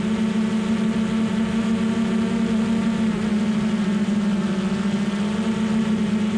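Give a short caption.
Hubsan Zino Pro quadcopter's motors and propellers humming steadily in forward flight, heard from a GoPro mounted on top of the drone.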